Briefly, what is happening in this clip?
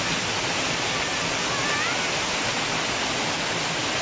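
Waterfall rushing steadily as water cascades down a rock face into a pool.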